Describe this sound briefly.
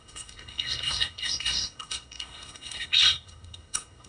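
Budgie at its water bath dish: a run of small clicks, patters and short high bursts.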